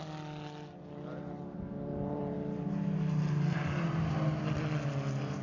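Engines of historic open-wheel racing cars running at speed on the circuit. One car passes close about three and a half seconds in, the loudest moment.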